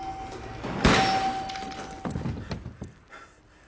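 A single loud gunshot about a second in, with a decaying tail, over a steady high tone that stops just after two seconds; a few fainter knocks follow.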